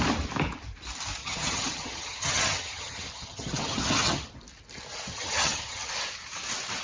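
Tissue paper rustling and crinkling as it is pulled out of a gift bag, in several uneven bursts.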